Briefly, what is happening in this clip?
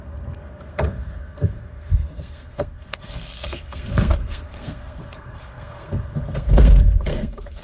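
Knocks and clicks of handling inside a Scania S450 truck cab.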